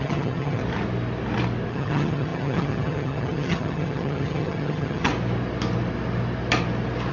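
Metal spatulas tapping and scraping on the frozen metal plate of a rolled-ice-cream pan as a sheet of ice cream is spread and smoothed flat. The spatula strikes come as sharp clicks, roughly one or two a second, over a steady low hum.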